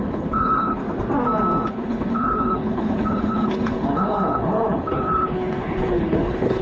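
Heavy logging machine's diesel engine running under load, its pitch rising and falling as the hydraulics work, with a backup alarm beeping about once a second.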